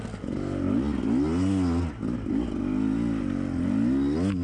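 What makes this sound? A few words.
motorcycle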